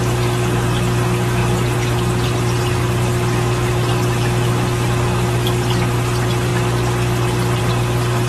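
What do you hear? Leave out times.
Aquarium filter running: water trickling and splashing over a steady low hum, unchanging throughout.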